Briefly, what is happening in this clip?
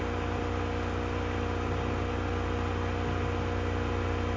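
Steady low electrical hum with faint hiss, unchanging throughout: the background hum of the recording, with no other sound.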